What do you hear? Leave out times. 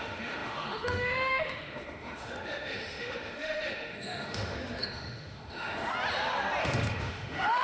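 A handball bouncing on a gymnasium's hardwood floor during play, with sneakers squeaking briefly and players' voices calling out.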